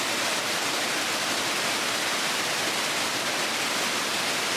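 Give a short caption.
Small waterfall cascading over rock ledges into shallow pools: a steady, unbroken rush of falling water.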